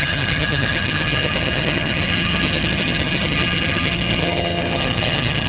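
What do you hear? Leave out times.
Small 79cc RDM Piaggio engine on a motorized bicycle, running under way.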